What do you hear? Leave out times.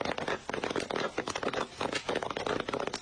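Popcorn popping in hot oil in an open iron wok: a loud, dense sizzle packed with sharp pops and crackles.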